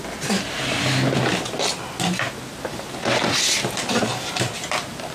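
Handling noise from unpacking a folded quadcopter: a moulded plastic tray crinkling, with about half a dozen sharp clicks and knocks as the drone is lifted out and set down on a table, the loudest about three seconds in.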